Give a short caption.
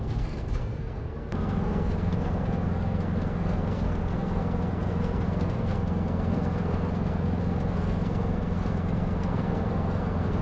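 Steady engine drone and tyre noise heard inside a moving motorhome cab.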